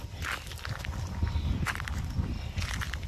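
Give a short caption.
Footsteps crunching along a gravel road, irregular steps over a low rumble on the microphone.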